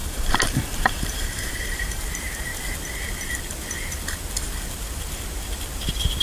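Ice-fishing reel and line handling while a trout is landed: two sharp clicks about half a second in, then a faint thin whir for a few seconds as the line comes up through the hole.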